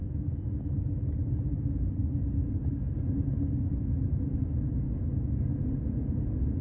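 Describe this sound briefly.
Steady low rumble inside the cabin of a Boeing 787-9 taxiing after landing: its GEnx-1B engines at low thrust and the airliner rolling on the taxiway.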